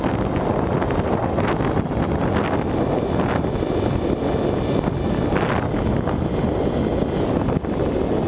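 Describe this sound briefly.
Steady rush of airflow buffeting the microphone of a camera riding on a Bixler electric RC plane in flight, with the plane's pusher motor and propeller running beneath it.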